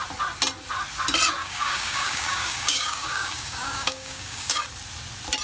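Vegetables and meat stir-frying dry, with no water added, in a large metal wok: a steady sizzle. A metal ladle scrapes and clinks against the wok several times as the food is turned.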